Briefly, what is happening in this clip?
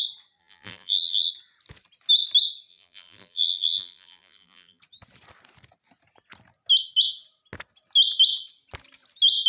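Quail calling.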